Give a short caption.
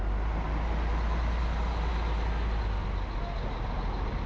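Coach bus engine running close by, a steady low rumble.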